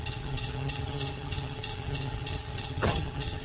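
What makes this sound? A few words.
film score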